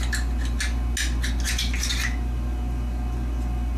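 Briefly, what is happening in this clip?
Butter knife prying a whole oyster open at the hinge: sharp clicks and scrapes of metal on shell.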